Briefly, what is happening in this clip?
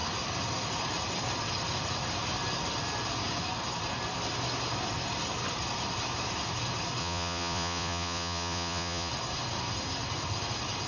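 Sawmill band saw running and cutting lengthwise through a hard, old coconut-wood beam: a steady, high-pitched noise of the blade in the timber.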